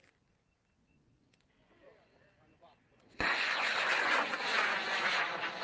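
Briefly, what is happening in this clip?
An M-class solid rocket motor (M1939) igniting and launching a large high-power rocket.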